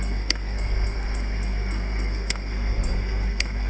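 Three sharp computer-mouse clicks, about half a second, two and a half and three and a half seconds in, over a steady low hum.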